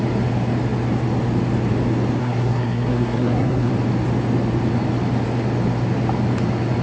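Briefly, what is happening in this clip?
Aquarium pump running with a steady low hum that does not change.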